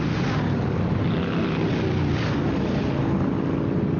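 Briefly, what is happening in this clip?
A steady stream of cruiser motorcycles riding past one after another at highway speed. Their engines swell and fade as each one goes by, overlapping into a continuous loud drone.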